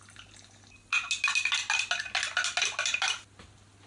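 A spoon stirring hot water and brewing sugar in a clear jug, clinking rapidly against its sides at about eight clinks a second for a couple of seconds, dissolving the priming sugar.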